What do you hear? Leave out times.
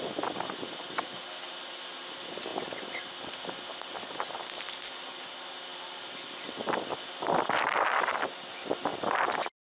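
Masking tape being pulled off the roll and pressed down with rustling newspaper, in three spells.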